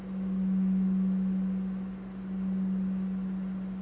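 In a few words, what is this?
singing bowl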